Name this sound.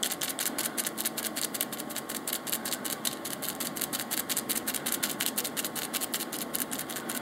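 glue brush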